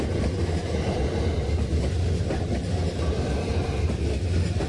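A train passing on the rails close by: a steady, loud, low rumble with some wheel clatter.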